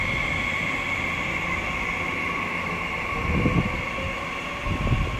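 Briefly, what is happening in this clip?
Double-deck electric regional train pulling out of the station and running away.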